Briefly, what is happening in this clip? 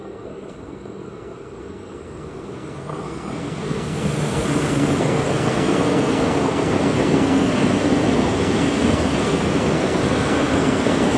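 ICE high-speed electric train approaching and running past at close range.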